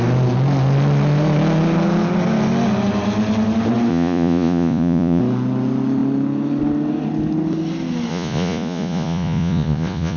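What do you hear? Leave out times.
Rally car engines revving hard on a tarmac sprint course. They climb through the gears with sharp drops at each shift.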